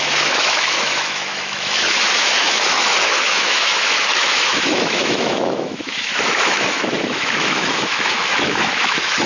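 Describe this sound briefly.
Sea water rushing and splashing along the hull of a sailing yacht as it moves under sail, with wind buffeting the microphone.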